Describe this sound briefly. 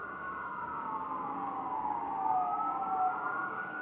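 Wailing sirens of responding fire apparatus, an engine and a quint.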